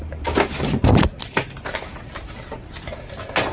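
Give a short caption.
Cardboard box and paper being handled: rustling and light clicks as a paper instruction booklet is pulled out.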